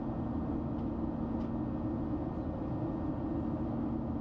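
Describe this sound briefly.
Boeing 737-800 cabin in flight after takeoff, with its CFM56-7B turbofan engines running: a loud, steady rushing drone with a low, even hum running through it.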